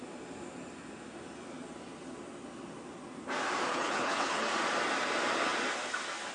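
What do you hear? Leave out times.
Oxy-fuel track cutting torch: a steady preheat flame hiss.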